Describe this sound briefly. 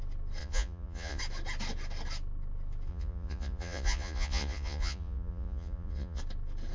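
Hand file rasping back and forth across a freshly cut brass key clamped in a vise, squaring off and deburring the cuts. The strokes come in runs of several quick passes with short gaps, over a steady low hum.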